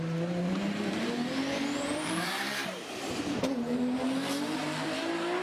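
Nissan Skyline R34 GT-R's twin-turbo straight-six revving hard under acceleration, its pitch climbing, dropping about two and a half seconds in, then climbing again. Tyres squeal as the car slides through the corner.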